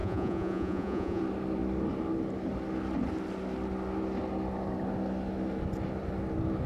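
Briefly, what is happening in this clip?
Outboard motor of a small motorboat running steadily at speed, a constant drone with a mix of steady tones, with wind on the microphone.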